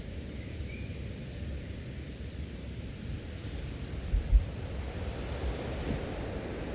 Pamphill, Dorset, UK - Blustery, treetop winds and crows
Recorded in a sheltered spot amongst the trees on a very windy day. Equipment used; Fostex FR-2LE Field Memory Recorder using a Audio Technica AT815ST and Rycote Softie
April 2012